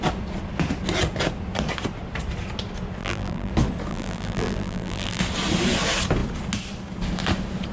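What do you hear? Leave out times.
Cardboard boxes being handled and unpacked: repeated knocks and scrapes of cardboard.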